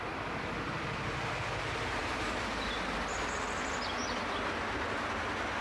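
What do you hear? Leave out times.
A red regional diesel multiple unit approaches and brakes to a stop at the halt.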